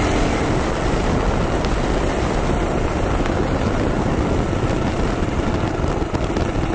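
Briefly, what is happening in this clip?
Minibike's Predator Ghost 212 single-cylinder engine pulling hard under load.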